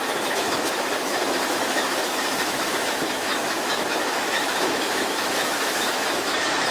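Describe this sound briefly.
Steady hiss of seawater spraying from a pole-and-line tuna boat's sprinkler jets onto the churning sea along the hull, with many short slaps and clicks scattered through it.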